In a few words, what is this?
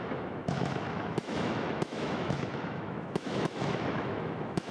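fireworks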